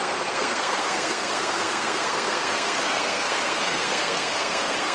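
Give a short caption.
Steady rushing of a waterfall and stream pouring over rocks.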